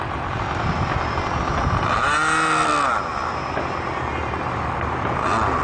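Electric motor and propeller of an RC model plane whining in swells: the pitch rises and falls as the throttle or distance changes, loudest about one and a half seconds in and again briefly near the end, over a steady hiss.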